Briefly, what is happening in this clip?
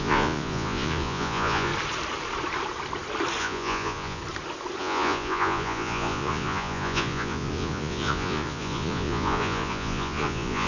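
African elephants drinking at a waterhole: scattered, irregular splashes and trickles of water as they draw and pour it with their trunks, over a steady low background noise.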